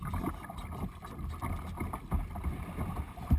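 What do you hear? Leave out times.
Water splashing and rushing along the plastic hull of a sit-on-top kayak moving through choppy water, with wind buffeting the microphone.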